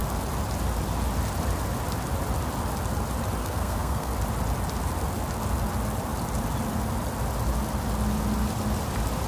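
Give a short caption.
Heavy rain falling steadily on a wet concrete lane and foliage.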